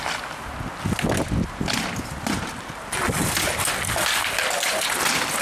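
Armoured SCA heavy fighters trading blows, with rattan swords knocking on wooden shields and armour. A few sharp knocks at first, then a quick run of hits from about three seconds in.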